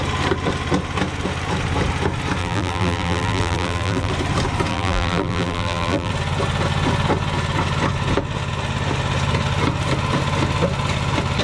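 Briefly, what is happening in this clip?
Small petrol engine running steadily, driving a homemade jaw crusher, while the jaws crack and grind concrete chunks into gravel with many irregular knocks.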